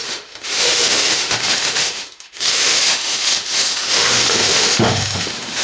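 Plastic packaging crinkling as it is handled, in a few long stretches with brief breaks between them.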